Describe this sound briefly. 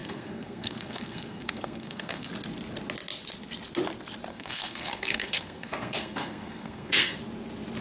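Plastic packaging crinkling and rustling as hands handle a new tablet still wrapped in protective film, with irregular crackles and a short tearing sound.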